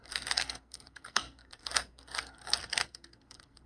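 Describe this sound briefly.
Layers of a plastic 3x3 Rubik's cube being turned by hand: short runs of quick, light clicks and clacks.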